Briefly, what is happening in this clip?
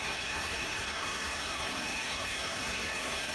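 A steady, even background drone with no distinct events.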